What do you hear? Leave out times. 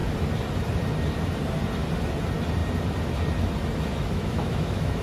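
Steady, loud machinery drone of running engine-room machinery, a constant low hum under a broad rushing noise that never changes in level.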